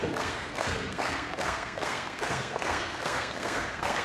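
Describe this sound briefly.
Audience applauding after a piece.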